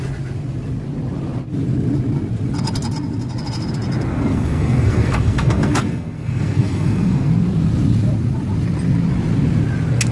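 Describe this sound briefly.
A steady low mechanical rumble, like a running engine or traffic, with a few sharp metallic clicks and a short rattle as the slotted steel angle frame is handled.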